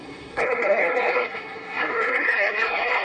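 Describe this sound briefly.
President HR2510 radio receiving on the CB band: a brief low hiss.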